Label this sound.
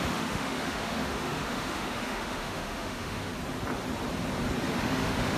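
ocean waves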